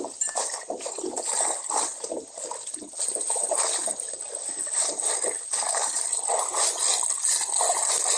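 Hands swishing and scrubbing a basinful of akeyo (spider plant) leaves in water in a plastic basin: water sloshing and leaves rustling in irregular strokes, as the greens are washed free of soil.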